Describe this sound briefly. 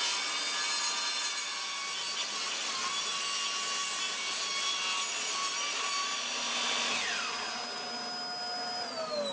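Bosch benchtop table saw starting up and ripping a wooden board at a 45-degree bevel, its motor whining steadily over the cutting noise.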